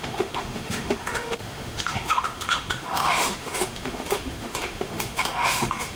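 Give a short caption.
Eating sounds: chewing and wet mouth smacks on braised ribs and rice, with chopsticks clicking against a glass bowl in a dense, irregular run of sharp clicks.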